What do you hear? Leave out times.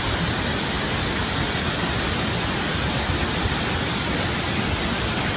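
A torrent of muddy floodwater rushing past close by: a steady, loud, even rush with no breaks.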